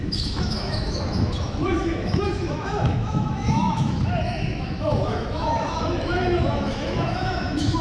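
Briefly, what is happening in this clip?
Basketball being dribbled on a hardwood gym floor during play, with players' and spectators' voices echoing in the large hall.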